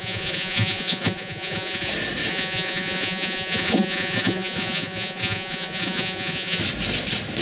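Wide flat brush with paint rubbing back and forth across heavy watercolour paper, a faint scratchy swishing, with a brief sharper click about halfway through.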